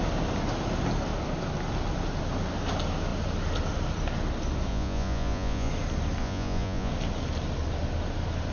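Land Rover Defender SUV's engine running steadily as the vehicle pulls away at low speed, with a few faint sharp clicks scattered through.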